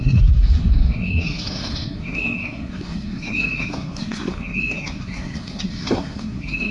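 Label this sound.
animal call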